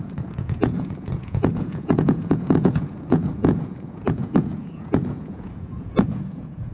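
Aerial firework shells bursting in a run of sharp bangs with a low rumble between them. The bangs come thick and fast for about a second near the middle, then space out.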